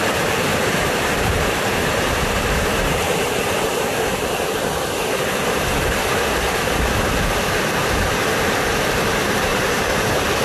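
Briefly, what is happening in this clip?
Fast, shallow river rushing over rocks and small rapids: a steady, even rush of water.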